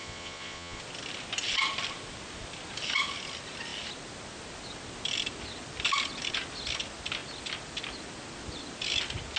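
Trials bike hopping and landing: three sharp metallic knocks, each with a short ring, spaced a second or more apart, with lighter clicks and rattles between.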